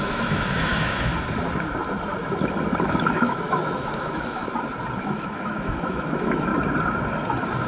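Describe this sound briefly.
Scuba diver breathing through a regulator underwater.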